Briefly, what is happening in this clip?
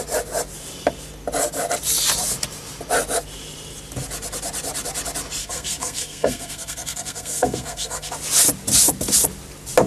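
Graphite pencil sketching on paper: a run of short, quick strokes scratching and rubbing across the sheet.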